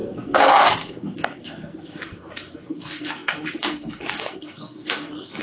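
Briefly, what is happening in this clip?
A trowel scooping wet cement mortar off a board and flinging it onto a concrete block wall.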